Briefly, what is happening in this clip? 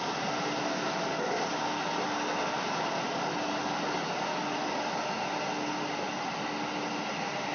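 Interior running noise of a JR Hokkaido 711 series electric multiple unit, heard from just behind the cab, easing off gradually as the train slows toward a station.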